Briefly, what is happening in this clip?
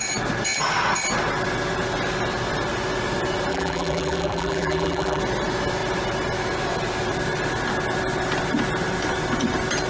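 Surface grinder running, its wheel spindle giving a steady hum.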